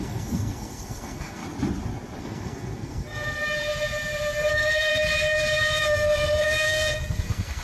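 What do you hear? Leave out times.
A 15-inch-gauge miniature railway train running, with wheels clattering over the rail joints.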